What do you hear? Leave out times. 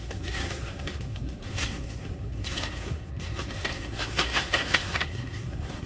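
Plastic packaging crinkling and rustling, with small clicks and knocks, as grill parts are unwrapped and handled.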